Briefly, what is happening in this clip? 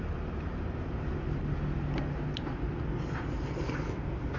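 Steady rumble of street traffic under a meal being eaten.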